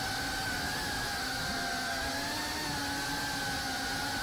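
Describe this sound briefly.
FPV drone's brushless motors and propellers whining steadily in flight, heard from a camera mounted on the drone. The pitch wavers slightly as the throttle changes, over a constant hiss of air rush.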